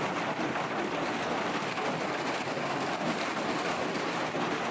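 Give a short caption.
Heavy hail falling on railway tracks, hailstones hitting the stone ballast and rails in a dense, steady, unbroken clatter with no letup.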